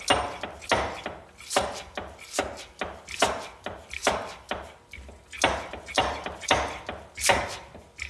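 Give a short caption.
KYB adjustable shock absorber, its oil and gas charge long gone, being stroked back and forth by hand.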